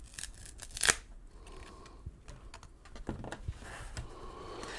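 Close-up handling of a small sticky accessory and paper: scattered light clicks, one sharp click about a second in, then a few seconds of soft rustling as the part is worked between the fingers.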